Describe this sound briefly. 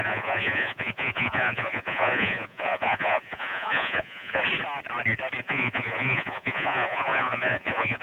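Radio chatter: men's voices over a narrow, tinny two-way radio link, exchanging military call-sign traffic.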